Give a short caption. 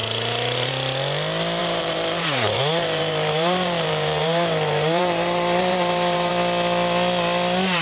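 Two-stroke chainsaw ripping a log lengthwise. Its engine speed sags and recovers several times under load.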